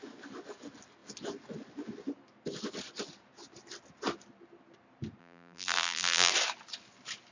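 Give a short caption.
A baren rubbed over parchment paper on an inked linoleum block: hand-burnishing a print proof, heard as a dry, irregular scratchy scrubbing.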